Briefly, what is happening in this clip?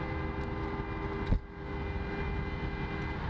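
Steady engine and road rumble inside a moving car's cabin.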